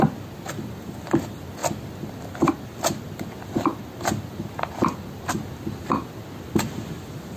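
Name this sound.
slime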